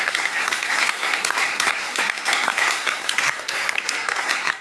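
Audience applauding: a dense run of hand claps that dies away right at the end.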